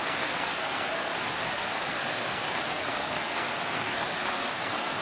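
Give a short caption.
Steady rush of flowing river water, an even hiss with no breaks or changes.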